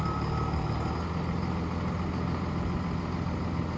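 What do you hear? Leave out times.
Dodge Ram 3500 dump truck's engine running steadily.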